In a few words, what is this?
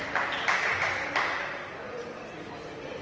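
basketball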